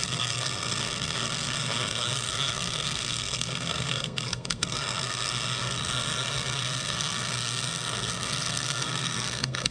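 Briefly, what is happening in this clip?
Electric arc welding on a steel trailer frame: the steady hiss of the arc as a weld bead is laid to fix a reinforcing gusset on a cracked, bent jack beam. The arc breaks off briefly a few times.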